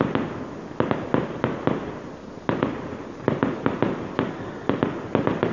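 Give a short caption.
Aerial fireworks display.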